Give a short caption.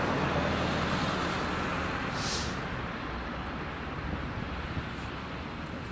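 Road traffic driving past.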